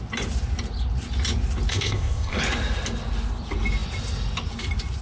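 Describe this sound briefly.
Hand ratchet clicking in uneven runs as it winds a big clamp's screw, pushing a brake caliper piston back into its bore. Now and then there is a louder metal knock.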